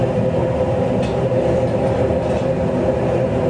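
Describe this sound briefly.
Gas forge burner running: a loud, steady rushing noise with a constant hum.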